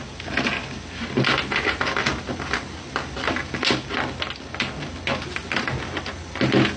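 Irregular light clicks and taps with a few louder knocks, from ingredients and utensils being handled at a cooking pot of simmering broth.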